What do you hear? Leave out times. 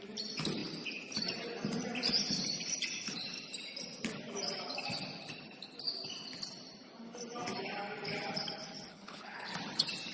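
Basketball game on a hardwood court: sneakers squeaking sharply on the floor again and again, a ball bouncing now and then, and players' voices.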